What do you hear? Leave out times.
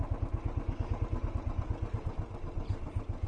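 Motorcycle engine running steadily, with a rapid, even beat of firing pulses.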